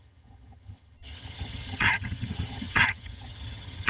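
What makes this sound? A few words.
camera shutter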